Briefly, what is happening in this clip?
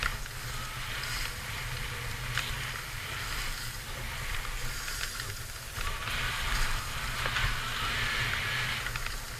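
Skis sliding and hissing through soft snow on a descent, with wind buffeting the helmet camera's microphone as a steady low rumble.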